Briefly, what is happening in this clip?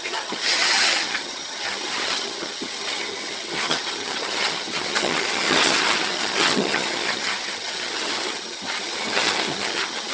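Leather clothing rustling and creaking as the wearer moves, with small clicks and handling noises.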